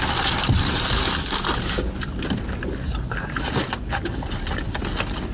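Close-miked chewing of a crunchy potato-coated corn dog: irregular crackling crunches and mouth clicks, with a louder burst of crackling about half a second in.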